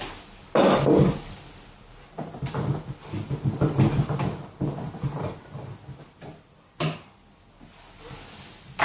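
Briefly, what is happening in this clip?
Monsieur Cuisine Connect kitchen robot being opened and handled. There is a click.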